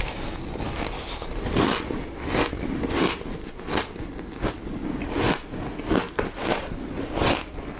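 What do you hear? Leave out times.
Close-miked chewing of matcha shaved ice: a dense, irregular run of sharp crunches as the ice breaks between the teeth.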